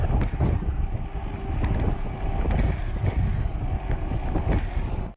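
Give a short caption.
Wind buffeting the microphone of a bicycle-mounted camera as the bike rolls at about 35–40 km/h, with tyre hum on the concrete road and small clicks and knocks from bumps.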